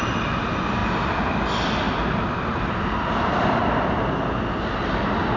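New York City subway train rumbling through the tunnel out of sight, a steady noise that eases slightly near the end.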